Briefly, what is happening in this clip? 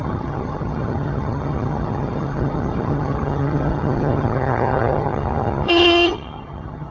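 Steady traffic and road noise in city streets.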